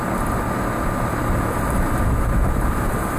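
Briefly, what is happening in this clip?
A 2010 Tempstar 3-ton heat pump outdoor unit running in heat: a steady compressor and fan hum.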